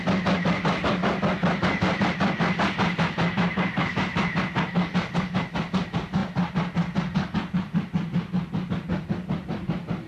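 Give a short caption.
Steam locomotive working hard up a steep grade.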